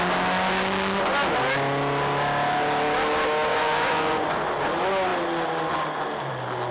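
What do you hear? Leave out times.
Competition car's engine heard from inside the caged cabin, accelerating hard through the gears.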